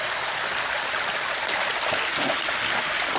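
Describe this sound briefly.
A small mountain creek running steadily over rocks, with a few sharp clicks of boots stepping on loose stones.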